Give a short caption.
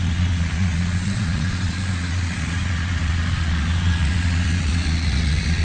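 An engine running at a steady speed with a low, even hum.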